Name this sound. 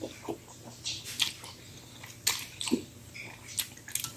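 eating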